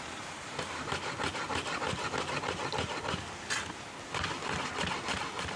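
Kitchen knife chopping green herbs on a wooden cutting board: a run of sharp chops, about two to three a second, with a brief pause in the middle.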